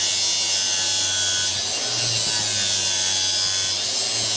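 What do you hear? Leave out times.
Power tool scouring rust off sheet metal, running steadily with a dense, gritty hiss.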